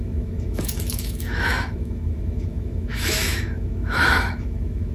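A woman taking two deep breaths, each an audible in-breath followed by a long out-breath, over a faint steady low room hum.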